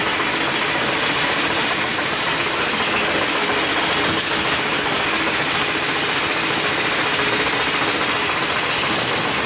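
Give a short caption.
Chain lift of a spinning wild mouse steel roller coaster hauling the car up the lift hill: the lift chain rattles steadily under the car.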